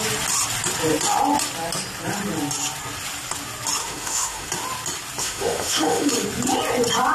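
Metal spatula scraping and clinking against an aluminium wok as jungle snails are stirred, with irregular knocks over a light sizzle of frying in oil.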